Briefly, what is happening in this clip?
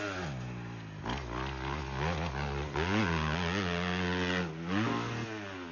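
Dirt bike engine revving as it is ridden.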